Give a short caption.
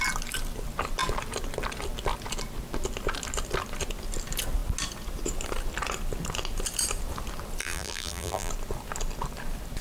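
Close-miked eating sounds of Korean snack food, mainly tteokbokki rice cakes: steady chewing and biting with many small sharp, wet clicks and occasional crunches.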